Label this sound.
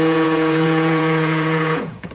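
stick blender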